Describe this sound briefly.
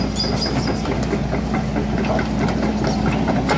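Volvo crawler excavator's diesel engine running steadily.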